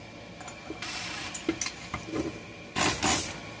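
A cordless driver running a chainsaw's flywheel nut down onto the crankshaft: a short whir about a second in, then two short, louder bursts near the end as the nut snugs up.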